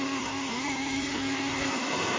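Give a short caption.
Hand-held hair dryer running steadily, blowing wet acrylic paint across a canvas in a Dutch pour, with a constant motor hum under the rush of air.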